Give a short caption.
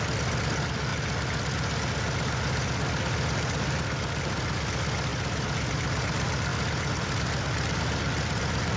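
A Mitsubishi A6M5 Zero's Nakajima Sakae 21 fourteen-cylinder radial engine running steadily on the ground with its propeller turning, the level holding even throughout.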